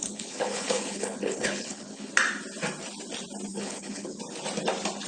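Mustard seeds spluttering in hot oil in a pressure cooker, with irregular sharp pops over a steady sizzle and one louder pop about two and a half seconds in. This is the tempering stage: the oil is hot enough for the seeds to burst.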